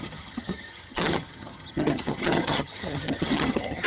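Cardboard boxes being handled and set down on a wooden cable-spool table: one sharp knock about a second in, then several lighter bumps and rustles.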